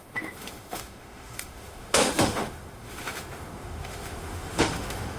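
A few knocks and thumps: two close together about two seconds in, and a sharper single knock near the end, over low background noise.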